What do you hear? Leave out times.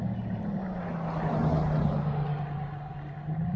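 Motorcycle engine running at road speed under a constant rush of wind noise.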